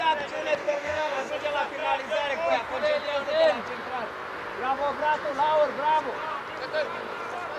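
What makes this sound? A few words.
shouting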